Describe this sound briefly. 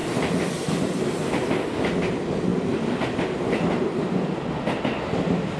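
Seibu 20000-series electric commuter train pulling away, its Hitachi IGBT-VVVF inverter motors whining with a pitch that rises as it gathers speed.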